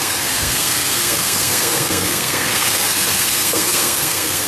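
Chicken and onion-tomato masala frying in oil in a wok, giving a faint, steady sizzle.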